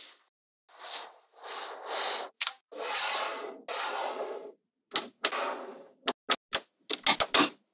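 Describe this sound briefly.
Small magnetic balls being handled.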